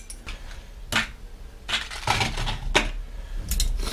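Irregular clatter and knocks of objects being picked up and moved about on a workshop bench: about half a dozen sharp clicks and short rattles.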